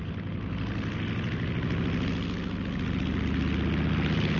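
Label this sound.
airplane engine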